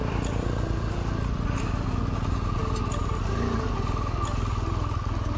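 BMW R1200GS's boxer-twin engine running steadily at low road speed.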